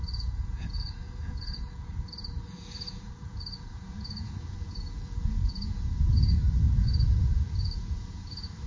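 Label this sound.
cricket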